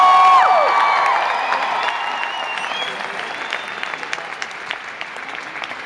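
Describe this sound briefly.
Large arena audience applauding.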